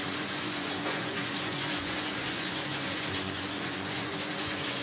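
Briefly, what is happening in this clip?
Jets of a whirlpool bathtub running: a steady rush of churning water with the circulation pump's even hum underneath.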